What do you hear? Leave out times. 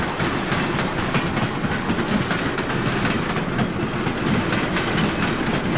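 Train running, a steady heavy rumble with rail noise.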